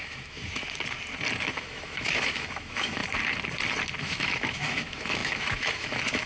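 Footsteps and rustling on a forest floor: an irregular scatter of light crackles and clicks.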